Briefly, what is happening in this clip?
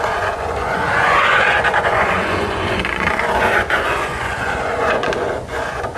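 Machinist pencil tracing along the edge of a guitar-body template onto wood: a faint scratching of lead on wood. It swells and fades in long strokes as the pencil goes round the outline, with a few light clicks.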